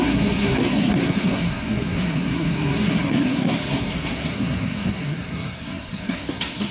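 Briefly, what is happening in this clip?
Passenger coaches of an electric-hauled train rolling past close by, their wheels clattering over the rail joints in pairs of sharp clicks over a steady rumble.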